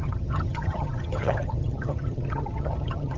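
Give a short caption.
Water lapping and trickling against a small boat's hull in small, irregular splashes, over a low steady rumble.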